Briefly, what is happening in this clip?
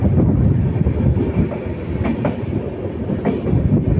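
Passenger train running, heard from aboard a coach: a steady rumble of the wheels on the track with a few clacks over rail joints.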